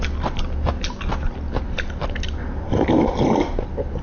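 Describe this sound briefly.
Close-up mukbang eating sounds: chewing with many small wet mouth clicks and smacks, broken by several noisy slurps of hot hotpot broth drunk from a bowl.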